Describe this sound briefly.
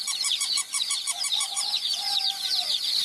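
A crowd of baby chicks peeping continuously, many short high cheeps overlapping.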